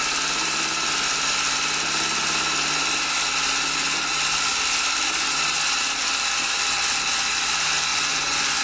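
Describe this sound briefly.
Juki sewing machine on a quilting frame running steadily at speed, its needle stitching through a quilt, with a constant motor whine.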